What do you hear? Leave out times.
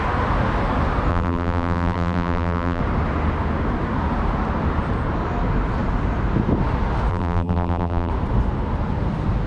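City street traffic noise: cars running past steadily.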